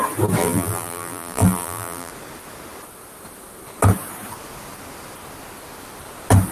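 Three sharp, short knocks, evenly spaced about two and a half seconds apart, above a quiet background.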